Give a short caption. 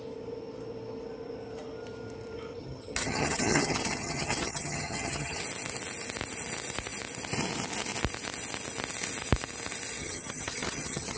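Stick (shielded metal arc) welding: the electrode's arc crackles steadily as a bead is laid along a steel joint.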